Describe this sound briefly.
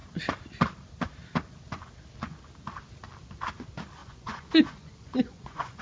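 Footsteps crunching and breaking through a crust of ice on snow-covered grass.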